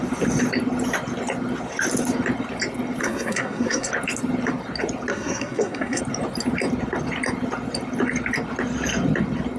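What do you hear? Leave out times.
Mouth chewing scallops in oyster sauce, with many short smacks and clicks coming irregularly throughout, over a faint steady hum.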